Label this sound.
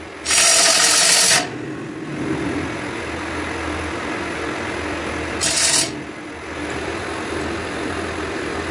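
wood lathe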